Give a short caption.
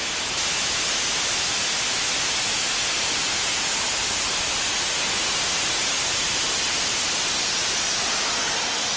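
Steam locomotive Flying Scotsman, an LNER A3 Pacific, standing and blowing off steam: a very loud, steady hiss.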